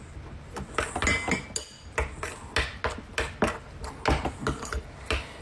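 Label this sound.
spoon and bowl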